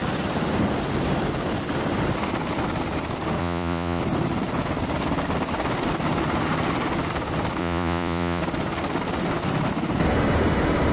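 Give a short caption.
MH-60S Seahawk helicopter hovering close by, a loud steady noise of main rotor and twin turboshaft engines.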